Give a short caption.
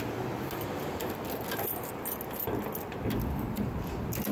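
A ring of keys jingling and clicking against the trunk lock and chrome handle of a 1954 Ford Crestline as the key is put in and turned to open the trunk.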